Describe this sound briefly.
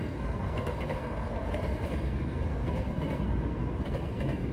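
Pacific National freight train passing close by: a steady, loud rumble with the clatter of wheels over the rails as the wagons roll past.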